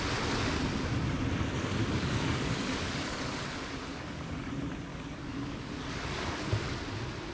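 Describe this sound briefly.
Small waves breaking and washing up over a shingle beach.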